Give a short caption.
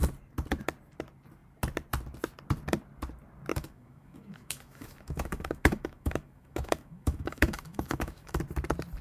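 Computer keyboard typing in irregular bursts of key clicks with short pauses between them, over a faint low hum.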